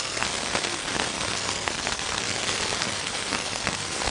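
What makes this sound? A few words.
noise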